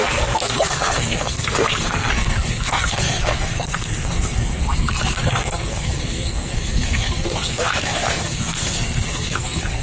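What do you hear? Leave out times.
Pond water sloshing and splashing as people wade chest-deep through it, hauling a cast net. Irregular swishes come and go.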